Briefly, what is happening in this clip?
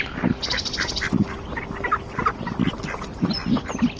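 Ducks and other water birds calling: a busy mix of quacks, squawks and short high chirps all through, over a faint steady hum.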